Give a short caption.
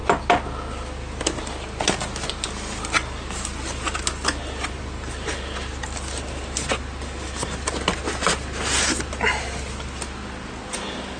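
Cardboard box being handled and opened, with scissors to hand.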